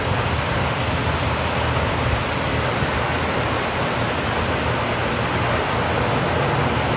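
Steady outdoor night background: an even hiss over a low steady hum, with a constant high thin tone. No thunder or other sudden sound is heard.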